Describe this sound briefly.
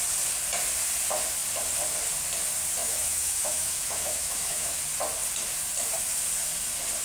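Oil sizzling steadily in a wok as yardlong beans and fried sardines fry, with a wooden spatula stirring and now and then knocking and scraping against the pan.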